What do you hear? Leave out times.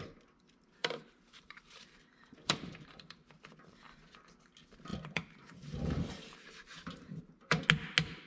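Hammer tapping a pin back into a Bennett trim tab actuator through a punch: irregular runs of sharp metal knocks and clinks, in several bursts with pauses between them.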